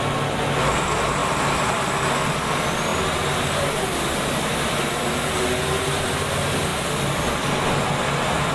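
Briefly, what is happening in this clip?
Scania K93 bus's rear-mounted DS9 9-litre six-cylinder turbo diesel running as the bus drives, heard from inside the passenger cabin.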